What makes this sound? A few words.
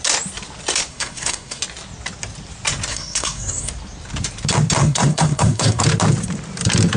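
tool strikes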